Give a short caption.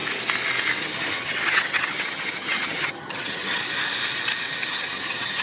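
Electric gravity-fed grinder's motor grinding coarse pink salt over salmon, a continuous mechanical grinding.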